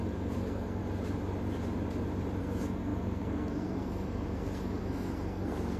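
Steady low hum with an even background hiss: room tone.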